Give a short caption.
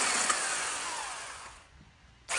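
Small electric chainsaw running steadily with a high whine as it carves juniper wood.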